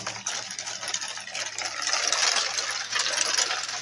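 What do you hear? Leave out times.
1920s McCormick-Deering corn binder at work cutting and binding corn, its mechanism making a rapid, steady mechanical clatter. The towing truck's engine hums low underneath.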